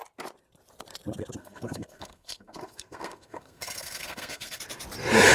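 Farrier's shoe pullers working a horseshoe off a hoof: faint, scattered clicks and crunches of metal on nails and horn.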